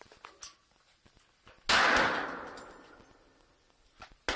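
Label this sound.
pistol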